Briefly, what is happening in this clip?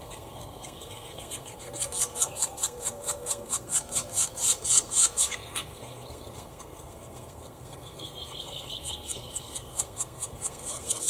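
Black woodpecker nestlings begging at the nest hole.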